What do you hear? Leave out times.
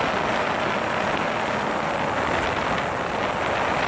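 Motorcycle riding at a steady pace: loud, steady wind rushing over the microphone, with the engine's note faintly underneath, drifting slowly up and down in pitch.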